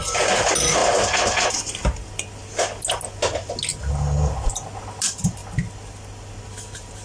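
Scattered clinks and light knocks of a metal spoon in a ceramic bowl of marinade, and of a bottle of lemon juice being handled and poured.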